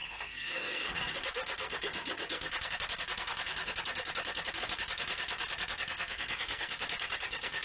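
Modified 150cc single-cylinder lawn mower engine, its camshaft reworked to act like a two-stroke, running on compressed air fed by hose: a rapid, even chuffing from the open exhaust port that settles in about half a second in.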